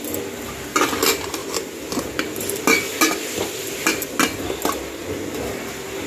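Metal cooking pot and lid clinking and knocking, several sharp knocks scattered over a few seconds, as the lid is sealed onto the pot with kneaded dough for dum cooking.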